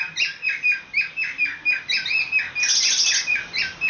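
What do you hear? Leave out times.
Male pied cockatiel's courtship whistle.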